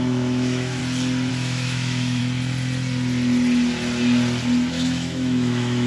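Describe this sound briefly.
A Holden Commodore sedan's engine is held at steady high revs during a smoky tyre-spinning burnout.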